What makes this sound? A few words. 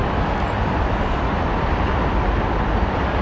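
city ambience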